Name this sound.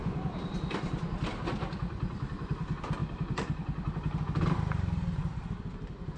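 motorcycle engine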